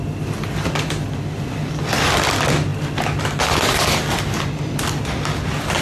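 Cellophane wrap and wired ribbon rustling and crinkling in short bursts as a bow is tightened around the neck of a wrapped hamper, loudest about two and three and a half seconds in.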